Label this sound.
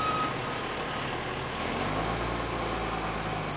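level crossing bell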